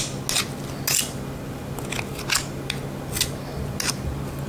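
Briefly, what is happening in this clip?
Metal garlic press crushing garlic.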